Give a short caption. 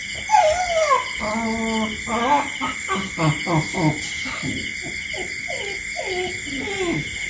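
A dog whining and whimpering.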